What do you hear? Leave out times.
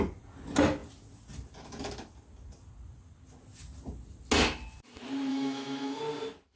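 Wooden knocks and clicks as an ash board is handled onto the infeed table of a Dewalt DW734 benchtop planer.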